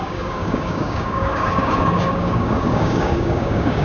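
Subway train pulling into a station, running noise steady throughout, with a thin high whine through the middle.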